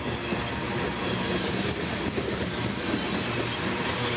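Freight train of tank cars rolling past: steady rumble and clatter of steel wheels on the rails.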